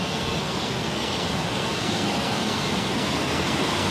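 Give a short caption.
New BMW 4 Series Coupé run up on a roller dynamometer test stand: tyres spinning on the steel rollers with engine and drivetrain running, a steady rushing noise with whining tones that slowly rise in pitch and level.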